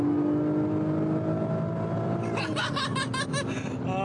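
Heard from inside the cabin, the twin-turbo V6 of a tuned 660 hp Nissan GT-R pulls hard in gear, its note rising slowly under acceleration and easing off about halfway through. In the last second and a half a man laughs loudly over the engine.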